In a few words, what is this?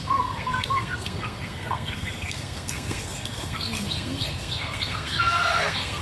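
bird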